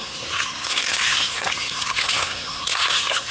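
Hands splashing and sloshing through a shallow muddy puddle in several irregular bursts, groping in the mud for fish.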